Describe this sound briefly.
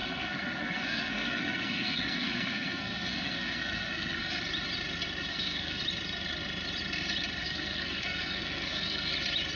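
Birds chirping over a faint steady hum.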